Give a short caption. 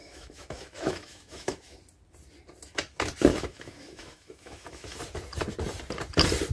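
Handling noise from a phone camera being moved and repositioned: irregular rustling and scraping with scattered knocks.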